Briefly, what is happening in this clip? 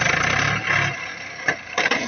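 Mahindra 275 DI tractor's three-cylinder diesel engine revved hard in several surges, dropping back to a quieter idle between them.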